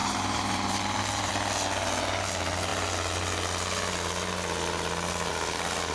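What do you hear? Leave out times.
Heavy truck diesel engine of a supersport pulling truck running at steady revs.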